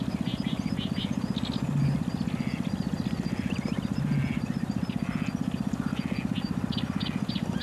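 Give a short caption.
Background birdsong: small birds chirping in quick runs of short high notes over a steady low rumble.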